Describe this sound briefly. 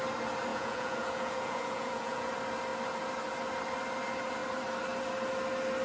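Dean Smith & Grace 1609 centre lathe running under power, a steady whine of its gears and drive.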